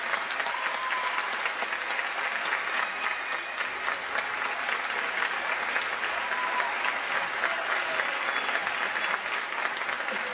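Audience applauding steadily with dense clapping, which dies away near the end.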